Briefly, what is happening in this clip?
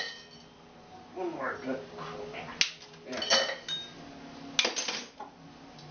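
Ice dropped into a metal cocktail shaker tin, a run of sharp clinks.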